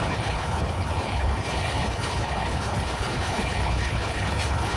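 Freight train tank cars rolling past, a steady loud rumble of steel wheels on the rails. Faint thin high tones sit over the rumble.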